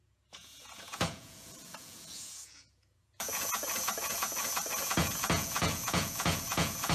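Pneumatic power hammer running: a steady hiss of compressed air through its valves with a rapid, even clacking of the ram cycling, about three strokes a second, strongest over the last couple of seconds. Before that, a single sharp click about a second in.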